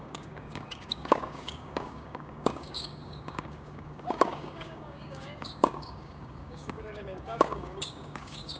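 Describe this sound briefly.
Tennis balls being struck by rackets in a baseline rally on a hard court.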